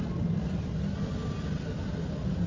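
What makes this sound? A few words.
vehicle engine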